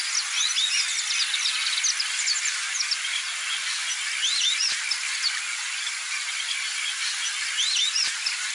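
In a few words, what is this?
whistling duck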